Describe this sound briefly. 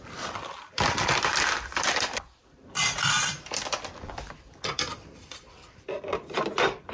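Coffee beans poured scoop by scoop into the bean hopper of a recolte fully automatic coffee maker, rattling in a string of short bursts with quiet gaps between.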